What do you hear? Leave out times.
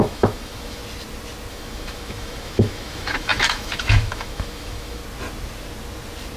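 Handling noise as batteries and the plastic air-pump housing are set down and picked up on a cardboard-covered bench.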